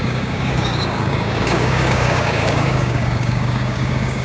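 Small automatic ATV (quad bike) engine running steadily as it drives along a dirt track, a low even hum that swells a little about two seconds in.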